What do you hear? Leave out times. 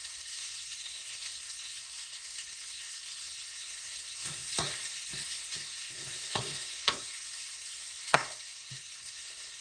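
Chicken fried rice sizzling in a hot wok as a wooden spatula stirs and tosses it. A steady sizzle runs throughout.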